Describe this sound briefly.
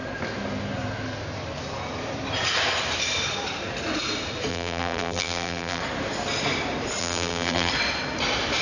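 Busy noodle-soup shop din.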